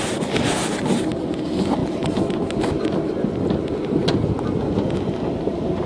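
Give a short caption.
Steady low rumble of aircraft noise on an airport apron.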